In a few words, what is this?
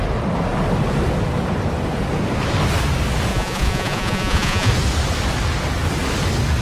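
water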